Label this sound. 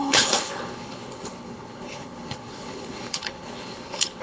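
air rifle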